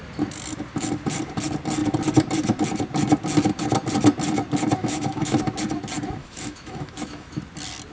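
Ratcheting socket driver clicking quickly, about five clicks a second, as it unthreads a compressor mounting bolt in a central air condensing unit. The clicking thins out after about six seconds.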